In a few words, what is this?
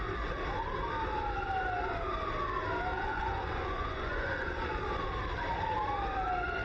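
siren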